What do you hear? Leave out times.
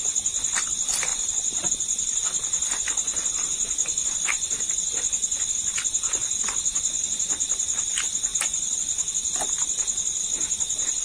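Insects chirring steadily at a high pitch.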